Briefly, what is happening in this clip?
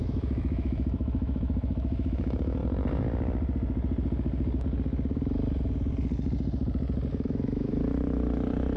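Suzuki DRZ400 single-cylinder four-stroke supermoto engine running at road speed, heard from the rider's seat.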